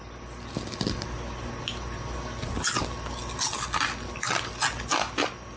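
A dried Asian forest scorpion being bitten and chewed: a few crisp crunches, then a quicker, louder run of them over the last three seconds.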